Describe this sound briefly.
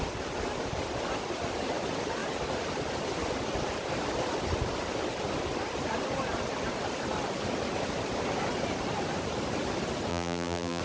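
Waterfall rushing steadily: a dense, even hiss of falling water with no let-up.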